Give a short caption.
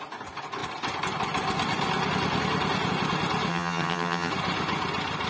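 Changfa 1115 single-cylinder diesel engine of a motor van being started.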